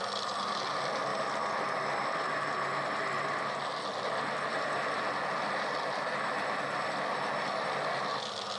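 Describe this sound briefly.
Philips HR7776 food processor's 1300-watt motor running steadily, turning the citrus-press cone to juice orange halves.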